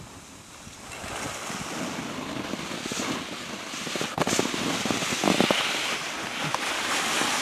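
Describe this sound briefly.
Wind rushing over the camera microphone and skis hissing over the snow during a downhill run, an uneven whooshing that swells and fades.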